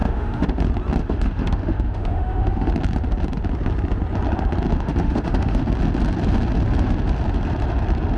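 A fireworks barrage going off without a break: a continuous low rumble of bursts with many sharp crackles over it.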